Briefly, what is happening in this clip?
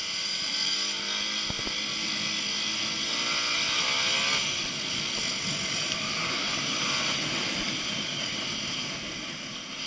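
Dirt bike engines revving, their pitch rising and falling over and over as the riders accelerate, shift and ease off, under steady wind noise.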